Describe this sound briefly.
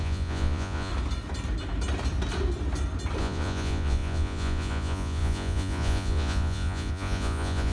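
Freight cars of a passing freight train rolling by: a steady low rumble of steel wheels on the rails, with scattered knocks and clicks from the wheels and couplings.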